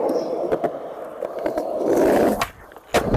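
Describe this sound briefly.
Skateboard wheels rolling steadily, broken by sharp clacks of the board hitting the ground.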